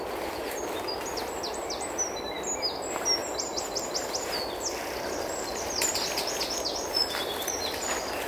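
Woodland birdsong: songbirds singing quick runs of high, downward-sweeping notes and short trills over a steady background noise.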